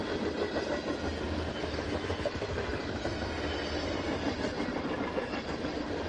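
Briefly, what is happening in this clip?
Freight train cars rolling past close by: a steady rumble of steel wheels on rail, with the clickety-clack of wheels over the rail joints.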